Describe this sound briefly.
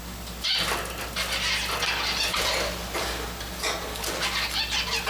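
Java sparrow calling.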